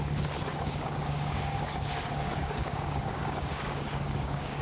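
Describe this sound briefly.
Small boat's outboard motor running steadily while under way, a constant low hum, with wind buffeting the microphone.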